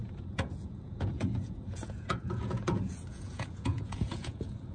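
Irregular clicks, taps and knocks of hands handling things, a dozen or so scattered sharp sounds with the loudest about two and three seconds in, over a steady low hum.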